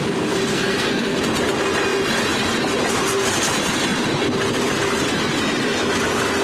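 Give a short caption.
Freight cars of a CN manifest train rolling past, steel wheels clicking and rumbling over the rail joints.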